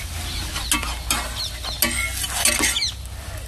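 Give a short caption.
Metal spatula scraping and tapping on a flat iron dosa griddle as an egg dosa is loosened and lifted, over a light sizzle.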